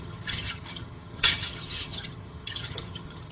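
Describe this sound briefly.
A metal spoon stirring mozzarella curds in warm whey in a stainless steel stockpot, pressing them against the side of the pot to help them knit together. There is soft splashing and dripping of whey and irregular sharp clinks of the spoon against the pot, over a steady low hum.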